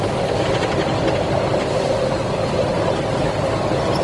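Steady engine and road noise inside the cab of a Scania 113 truck on the move.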